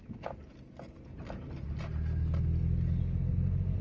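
A few light clicks and knocks, then from about halfway a steady low rumble of a car driving slowly, heard from inside the cabin, growing louder.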